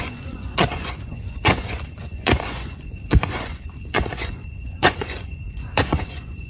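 Hand hoe striking into sandy soil over and over as a hole is dug: about ten sharp chops at a steady pace, a little more than one a second.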